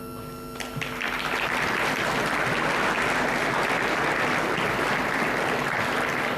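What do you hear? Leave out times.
An audience applauding.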